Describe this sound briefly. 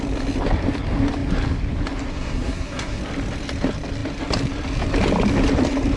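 Mountain bike riding down a rough, technical trail: tyres rolling over dirt and rock with repeated knocks and rattles as the bike takes hits, over a steady hum, with harder clusters of impacts several times.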